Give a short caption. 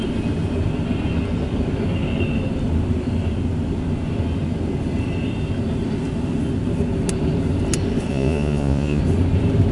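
Double-stack intermodal freight cars rolling past.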